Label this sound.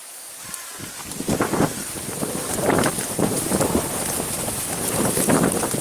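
wind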